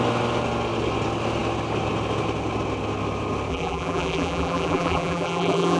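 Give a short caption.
Snowmobile engine running under way, heard from the rider's seat.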